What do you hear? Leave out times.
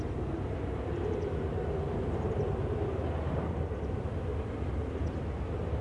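BNSF freight train's diesel locomotives climbing the grade, a steady low rumble that grows louder as they draw near.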